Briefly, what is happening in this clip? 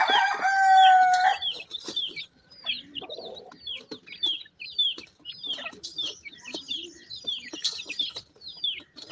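Francolin chicks peeping without pause, a rapid stream of short, high-pitched down-slurred peeps, with scattered clicks of beaks pecking feed in the tub.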